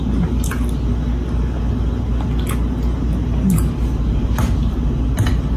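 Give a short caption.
A person eating with a metal fork from glass dishes: about six short sharp clicks spread through, with soft chewing between, over a low steady hum.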